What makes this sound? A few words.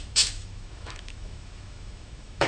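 spray can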